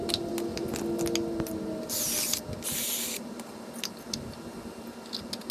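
Power drill boring through stacked wooden supports: two bursts of hissing cutting noise over a motor hum that stops about two and a half seconds in, then scattered clicks and knocks.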